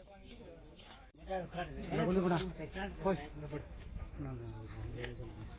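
Steady high-pitched drone of insects, cut off for an instant about one and a half seconds in and then louder, with indistinct voices talking underneath.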